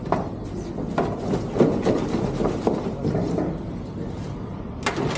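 Scattered knocks and clatter from handling metal fish trays and a weighing scale at a fish counter, with a sharper knock near the end, over a low background murmur.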